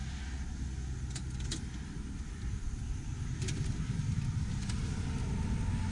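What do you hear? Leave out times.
Low, steady rumbling background noise with a few light clicks.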